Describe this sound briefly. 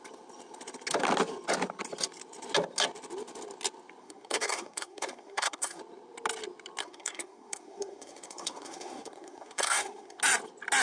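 Irregular sharp knocks and metallic clinks from carpentry work on a shed, a couple of dozen strikes spread unevenly.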